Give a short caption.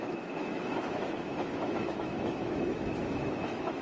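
Diesel-hauled passenger train of Mk1 coaches passing, with a steady rolling rumble and wheels clattering over rail joints and pointwork.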